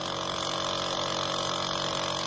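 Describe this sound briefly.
Nespresso Inissia capsule machine dispensing: its vibration pump buzzes steadily while liquid trickles into the cup.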